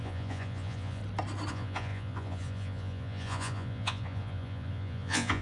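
A wooden spoon stirs a wet curry in a non-stick pan, giving a few short knocks and scrapes against the pan. The loudest knock comes near the end, over a steady low hum.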